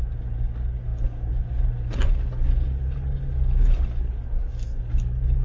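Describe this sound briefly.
Jeep Wrangler engine running as the vehicle creeps over a rough, icy track, with frequent knocks and rattles from tyres, suspension and cabin.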